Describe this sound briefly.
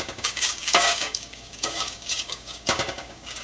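Metal kitchen tongs clinking and scraping against a metal sheet pan as sausages are set down on it: a quick, irregular run of sharp metallic clinks that starts abruptly.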